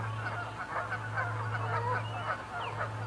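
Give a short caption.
Outdoor bird chorus: many short, overlapping calls, a steady chatter of honking-type calls.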